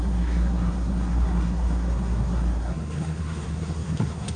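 Bass boat's outboard engine running at low speed, a steady hum with noise over it. The deepest rumble underneath drops away about three seconds in.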